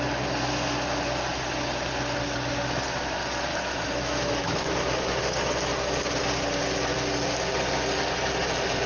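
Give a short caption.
Bobcat 773 skid-steer loader's diesel engine running steadily as it drives with a bucket load of brush.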